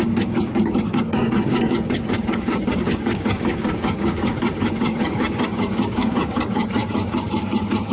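Electric chip-slicing machine with a 180-watt motor, running steadily: a hum with an even, rhythmic clatter about six times a second.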